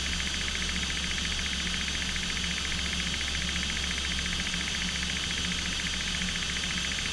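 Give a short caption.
Aircraft engine noise heard inside the cockpit in flight: a loud, steady drone with a low rumble and several steady whining tones, unchanging throughout.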